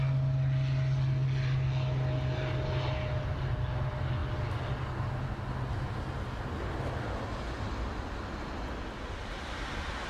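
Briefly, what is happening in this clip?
Pilatus PC-12's single turboprop at takeoff power.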